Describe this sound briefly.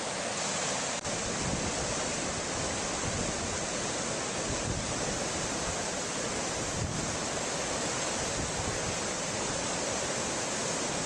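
Rain-swollen river rushing over rapids in flood: a loud, steady roar of churning white water.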